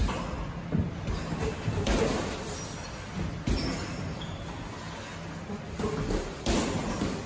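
Boxing gloves landing punches during sparring: a handful of sharp thuds at irregular intervals, the loudest near the end.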